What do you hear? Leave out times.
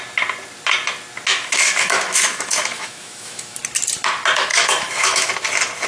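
Rapid metallic clicking of a ratchet wrench in repeated bursts with short pauses, loosening the nuts that hold the recoil starter and shroud on a Honda GC190 engine.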